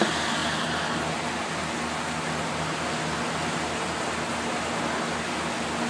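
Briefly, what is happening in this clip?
Motorboat under way, heard from inside its enclosed cabin: a steady rush of water and wind over a low, even engine hum.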